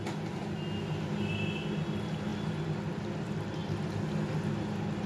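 Hot water poured into a kadai of potato and taro curry, over a steady low hum.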